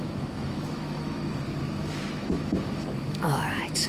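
A person sipping tea: quiet room hum, two soft low knocks about halfway through, then a brief breathy exhale near the end.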